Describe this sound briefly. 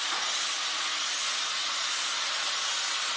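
MKS600 band sawmill running as its saw head moves along a log: a steady hiss with a faint hum underneath.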